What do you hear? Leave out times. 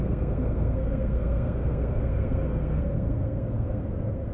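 Motorcycle engine running steadily at road speed, with heavy wind rush over the bike-mounted microphone.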